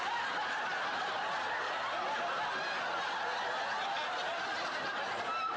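Studio audience laughing, many voices together and without a break.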